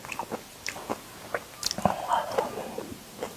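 A person chewing and biting food with irregular wet smacks and small mouth clicks, a little busier about halfway through.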